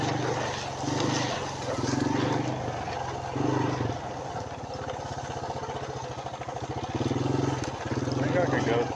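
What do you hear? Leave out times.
Suzuki Quad Runner LT160 ATV's small single-cylinder four-stroke engine revving up and down in short bursts as it is ridden.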